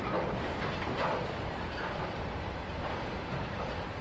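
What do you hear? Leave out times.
Train of autorack freight cars rolling past: a steady rumble of steel wheels on rail.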